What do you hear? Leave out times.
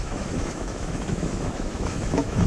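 Wind rushing over the microphone of a skier's action camera on a fast downhill run, with the hiss of skis on snow.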